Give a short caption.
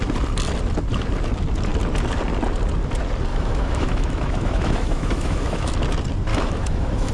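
Mountain bike descending a rough dirt trail at speed: heavy wind rush on the camera microphone over tyre roar.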